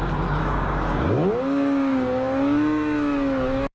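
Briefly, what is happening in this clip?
Sport motorcycle engine accelerating hard.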